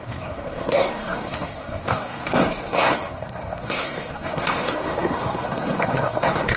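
Stainless-steel cooking utensils clinking and knocking against one another, a sharp clink every second or so at an irregular pace.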